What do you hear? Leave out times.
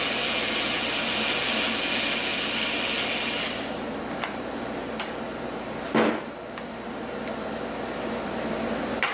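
Ratcheting screwdriver backing out the small screws of an air rifle's grip cover plate.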